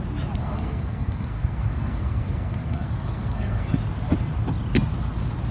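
Steady low background noise with faint distant voices, then one sharp thump about four and a half seconds in: a foot kicking a rubber kickball.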